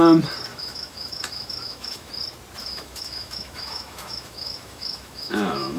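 A cricket chirping steadily, about four short high chirps a second. A short hummed voice sound comes near the start, and voice sounds come again near the end.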